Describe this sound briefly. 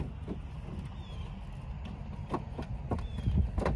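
Puppies' paws stepping and scrabbling on a metal sheet and cinder blocks: scattered, irregular knocks and scuffs.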